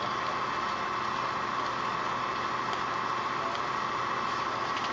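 Fire engine idling steadily, with faint crackling of the burning mobile home.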